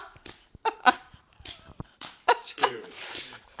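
Men laughing close to handheld microphones, in short breathy bursts and wheezes, with a breathy hiss about three seconds in.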